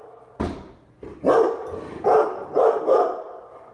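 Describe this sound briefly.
Large yellow Labrador-type dog barking repeatedly, in single barks and quick runs of two or three.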